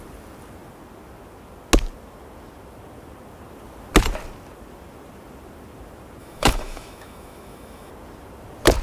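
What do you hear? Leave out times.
Axe chopping wood.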